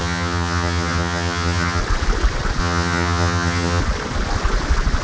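Fountain water pouring and splashing into a pool, a steady rushing noise with a heavy low rumble, put through an audio effects chain ('G major' edit) that distorts it.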